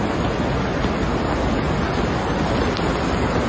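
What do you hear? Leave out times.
Fast-flowing muddy floodwater rushing along a street, a steady, even sound of moving water.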